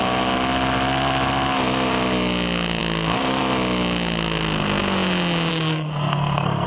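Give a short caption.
BMW HP2 Sport's boxer-twin engine under hard track riding.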